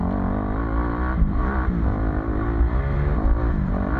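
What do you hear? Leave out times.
HM CRE 250 F single-cylinder four-stroke dirt bike engine at full throttle, its pitch climbing repeatedly and dropping back as the rider shifts and rolls on and off.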